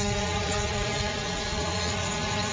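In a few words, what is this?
dirt bike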